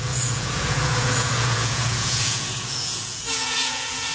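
Twin WDG-4 and WDG-4D diesel locomotives, each with an EMD 16-cylinder two-stroke engine, hauling a loaded freight train past on the adjacent track, heard from a moving passenger coach: a deep, pulsing engine drone swells as they come alongside, with a growing rush of wheel and air noise. About three and a half seconds in, a train horn sounds for about a second.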